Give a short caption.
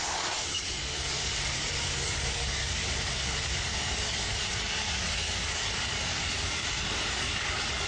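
Boeing 777-200ER's two turbofan engines at taxi power: a steady whine over a rushing roar.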